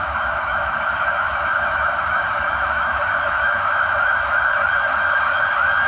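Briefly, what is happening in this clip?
Fire-rescue emergency vehicle siren, approaching and growing louder.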